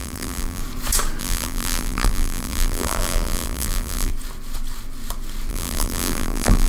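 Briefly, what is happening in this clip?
Trading cards being thumbed through one by one, a soft sliding and flicking of card on card with a few sharp clicks as cards snap past.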